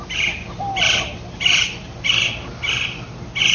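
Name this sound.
bird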